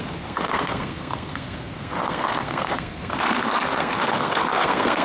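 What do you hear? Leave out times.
Clear plastic zip-lock bags rustling as they are handled, with many small crackles.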